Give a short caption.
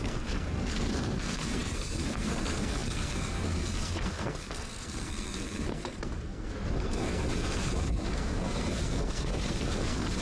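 Wind buffeting an action camera's microphone during a fast mountain-bike descent, with the bike clattering and knocking over rough trail throughout.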